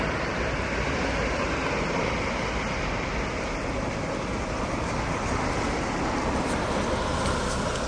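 Steady street traffic noise, with a car passing close by near the end.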